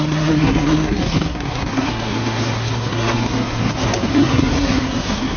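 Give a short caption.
Strong wind and heavy rain beating on a car, heard from inside, with a wavering low drone underneath.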